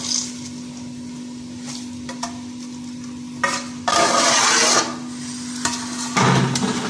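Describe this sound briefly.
Metal kitchenware clattering: a perforated metal colander of strained greens and an aluminium pot knocked and scraped together in handling, in scattered knocks and short clatters over a steady low hum.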